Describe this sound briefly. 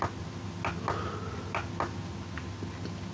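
Computer mouse button clicking.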